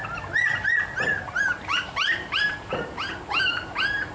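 A litter of young puppies whimpering and squeaking: a quick string of short, high, rising-and-falling cries, several overlapping, about three or four a second.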